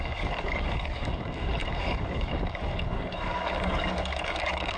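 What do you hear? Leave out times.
Mountain bike riding a dirt singletrack, heard from a camera on its seat post: a steady low rumble of tyres and frame, with frequent clicks and rattles as it rolls over bumps.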